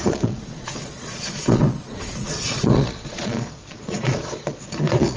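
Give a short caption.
Spatula folding beaten egg whites into batter in a stainless steel mixing bowl: irregular soft scrapes and knocks against the bowl.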